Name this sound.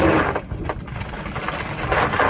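handling noise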